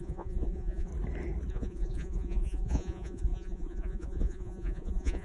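A small terrier licking and nibbling at a strawberry held in the fingers: many small wet licking and mouthing clicks, irregular, over a steady low hum.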